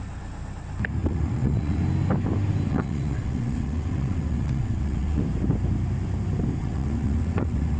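City bus running along the road, heard from inside the cabin: a steady engine and road rumble that grows louder about a second in, with a few clicks and rattles.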